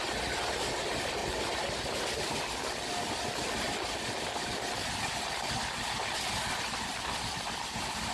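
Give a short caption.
Train running at speed, heard from aboard a coach: a steady rumble and rushing wheel-on-rail noise with clickety-clack over the track.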